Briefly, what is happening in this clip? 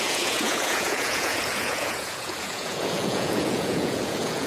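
Sea waves washing onto a shore.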